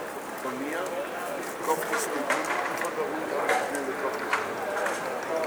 flohmarkt, café, gespräche, straßenverkehr, autos
18 April 2010, 13:45